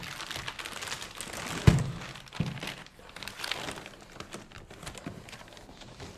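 Pink plastic packing material crinkling and rustling as it is pulled out of a cardboard box. A dull thump comes about two seconds in, with a softer knock just after.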